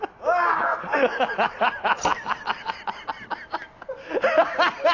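Men laughing hard in quick, breathy bursts, several voices over one another.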